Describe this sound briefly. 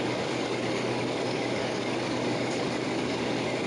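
Steady cabin noise inside a jet airliner taxiing: engine and ventilation rumble with a low hum.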